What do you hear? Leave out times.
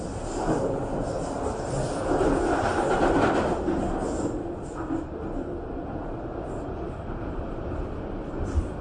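London Underground Northern Line train (1995 Tube Stock) running through a tunnel, heard from inside the carriage.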